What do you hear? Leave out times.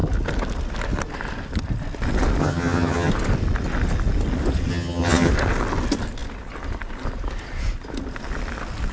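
Wind rushing over the microphone of a camera carried on a mountain bike ride, with knocks and rattles from the bike over rough ground.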